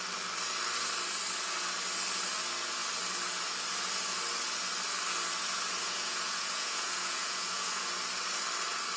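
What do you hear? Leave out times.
Narrow bench belt sander running steadily with a constant motor hum, its abrasive belt grinding against the steel bar of a T-handle tap wrench with a continuous hiss.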